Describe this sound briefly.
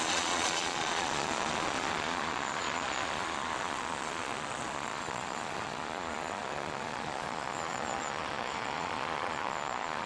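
Airbus A320 jet airliner on final approach.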